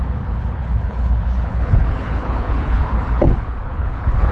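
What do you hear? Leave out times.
Toyota Camry XV80 2.5-litre hybrid on the move.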